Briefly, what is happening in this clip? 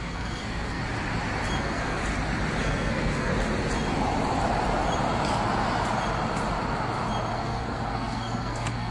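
A road vehicle driving past.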